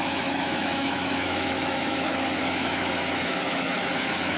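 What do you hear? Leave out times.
Diesel engine of a loaded log truck running at a steady pitch under load, with a constant hiss over it.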